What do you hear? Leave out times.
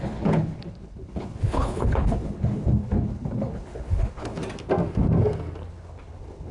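Heavy desktop PC tower cases being shifted and set down on a shelf: several dull thumps and knocks.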